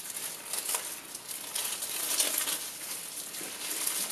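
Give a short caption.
Crinkling and rustling of thin plastic separator film and electrode foil sheets being pulled apart by hand from a cut-open lithium polymer pouch cell, in irregular little crackles.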